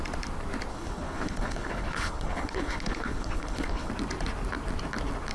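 Stylus tapping and scratching on a tablet screen during handwriting: a run of faint, irregular ticks, with one louder click a little over one and a half seconds in.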